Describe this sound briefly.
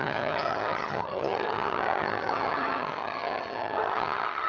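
Live basketball game sound in a gymnasium: a basketball bouncing on the hardwood court among scattered short impacts, over continuous crowd voices and shouting from the stands.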